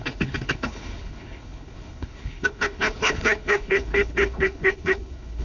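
Snow goose honking: a short run of calls near the start, then a rapid, even run of short honks at about five a second through the middle.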